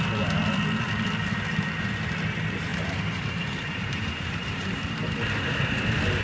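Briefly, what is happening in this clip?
HO scale model freight trains running on the layout.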